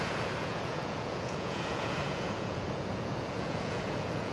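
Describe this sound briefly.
Surf breaking on a sandy beach.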